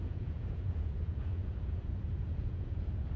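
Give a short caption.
Freight train cars rolling past on the rails, a steady low rumble of wheels on track as tank cars give way to boxcars.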